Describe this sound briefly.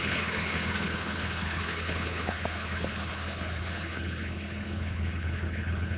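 Car engine idling steadily, a low even hum.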